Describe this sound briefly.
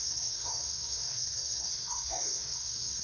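Steady high-pitched drone of a chorus of insects.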